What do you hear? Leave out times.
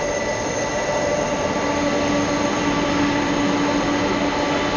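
Boeing 747-400's four turbofan engines running at low power with a steady whine over a rushing noise as the jet taxis.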